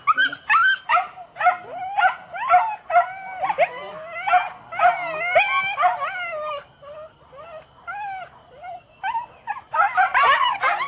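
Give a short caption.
Hunting dogs baying and yelping in repeated bouts of high, excited cries as they work after wild boar.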